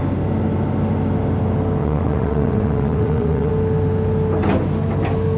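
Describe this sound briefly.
Amphibious excavator's diesel engine running steadily under load.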